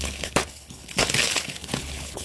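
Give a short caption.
Blocks of gym chalk crushed in the hands.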